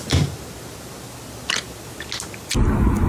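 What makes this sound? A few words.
slime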